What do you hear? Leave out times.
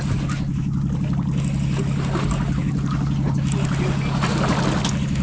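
Steady low hum of the boat's engine idling while the boat drifts, with a light irregular wash of water noise.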